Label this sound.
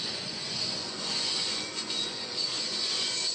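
freight train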